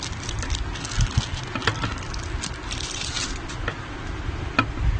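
Thin plastic film of a processed cheese slice crinkling in several bursts as it is peeled off by hand, with a couple of short light ticks later on.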